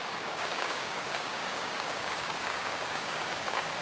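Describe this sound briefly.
Soft, steady rainfall: an even hiss of rain with scattered faint drop ticks, a rain-sound ambience.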